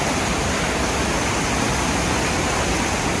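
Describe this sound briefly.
A tall waterfall pouring down close up: a loud, steady rush of falling water that does not change.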